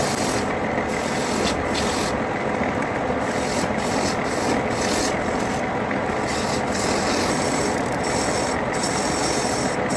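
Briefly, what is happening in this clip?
Wood lathe running with a faint steady hum while a turning tool cuts a spinning spindle blank, a continuous scraping hiss of shavings that swells and eases with each pass of the tool.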